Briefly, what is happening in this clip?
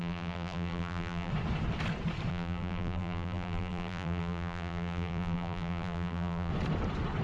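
A fishing boat's engine running steadily at sea, with wind buffeting the microphone and the wash of waves.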